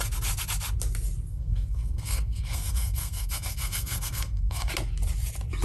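Fingertips rubbing and burnishing gold leafing flakes onto tear-and-tape adhesive strips on a cardstock card, pressing the leaf down: quick, repeated rubbing strokes.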